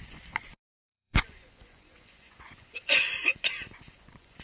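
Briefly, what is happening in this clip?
Scattered knocks and rustles of clothing and gear against a body-worn GoPro as the wearer moves.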